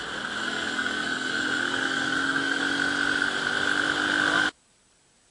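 Euro Rapido 110 underbone motorcycle's small four-stroke single-cylinder engine pulling under acceleration, with wind and wet-tyre hiss, its pitch and loudness slowly rising. It cuts off abruptly near the end.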